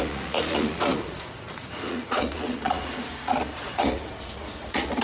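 Large tailoring scissors cutting along a marked line through a folded sheet of pattern paper: a series of short snips, one or two a second.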